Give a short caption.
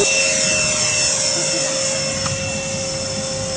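Radio-controlled model airplane in flight: the steady, high-pitched whine of its motor and propeller, which slowly grows fainter.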